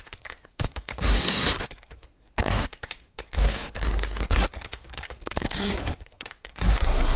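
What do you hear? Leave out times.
Computer keyboard typing in irregular bursts.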